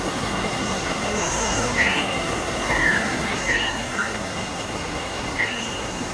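Steady hiss of rain falling on a tropical forest, with a few short bird chirps, clustered about two to four seconds in and once more near six seconds.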